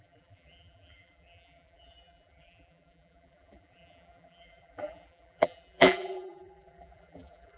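Benjamin Maximus PCP air rifle firing a single shot about five and a half seconds in: a sharp crack with a short ringing tail, just after a smaller click. Faint bird chirps sound before the shot.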